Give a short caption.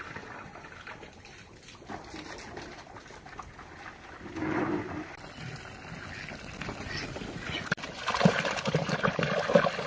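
Water running from a hose into a plastic basin and splashing as bare feet and a sandal are washed in it.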